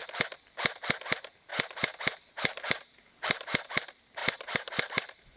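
Airsoft electric rifle firing in short bursts: sharp snapping shots in about six groups of three to five, roughly one group a second, laid down as suppressing fire.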